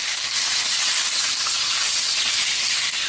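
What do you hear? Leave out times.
Raw chicken pieces with garlic and ginger sizzling in hot oil in a non-stick wok, stirred with a silicone spatula, with occasional sharp taps and scrapes of the spatula on the pan.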